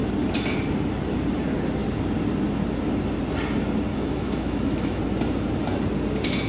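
Steady low rumbling background noise with a few faint, brief ticks scattered through it.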